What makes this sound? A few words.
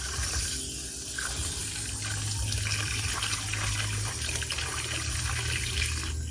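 running water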